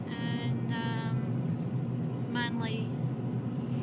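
Steady road and engine noise of a moving car, heard from inside the cabin. A person's voice makes short drawn-out sounds twice in the first second and a half and once about three seconds in.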